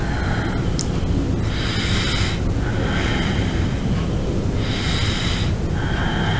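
A woman breathing slowly and quietly, about two breaths in and out, over a faint steady low hum.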